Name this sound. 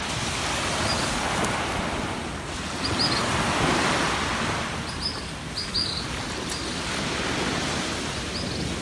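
ocean waves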